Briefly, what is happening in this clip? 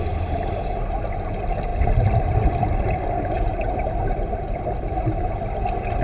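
Muffled underwater sound of scuba diving.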